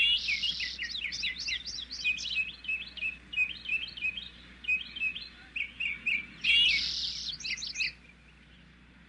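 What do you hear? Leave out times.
Songbirds singing in a busy chorus of fast trills, chirps and repeated notes.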